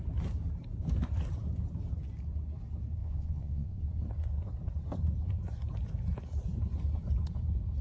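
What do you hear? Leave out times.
Car driving on a gravel rock road, heard from inside the cabin: a steady low rumble of engine and tyres, with a few scattered small knocks.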